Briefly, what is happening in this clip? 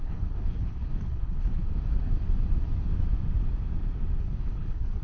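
Steady low wind and road rumble of a KTM 390 Adventure motorcycle cruising, as picked up by a lavalier mic with the helmet visor closed.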